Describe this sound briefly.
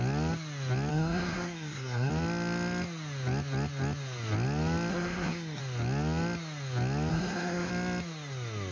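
Small two-stroke brush cutter engine (UP220) running just after being started.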